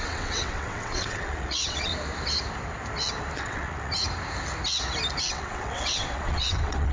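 Birds chirping outdoors: a dozen or so short, high calls scattered throughout, over a low wind rumble on the microphone that grows stronger about seven seconds in.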